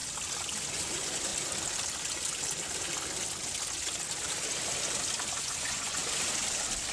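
Spring water trickling steadily out of a crevice in a rock face and running down over moss.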